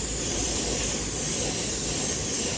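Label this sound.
airbrush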